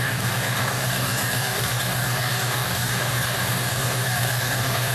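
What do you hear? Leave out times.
The supercharged 5.0-litre V8 of a 2017 Roush Stage 3 Ford Mustang is started.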